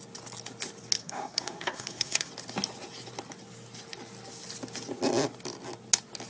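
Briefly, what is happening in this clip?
A sheet of origami paper being folded and creased by hand: irregular crinkling and rustling with many scattered sharp crackles.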